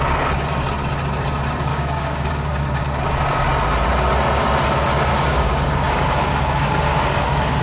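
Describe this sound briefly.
Diesel engines of heavy earthmoving machines, a Caterpillar wheel loader and a Komatsu crawler dozer, running with a steady low drone.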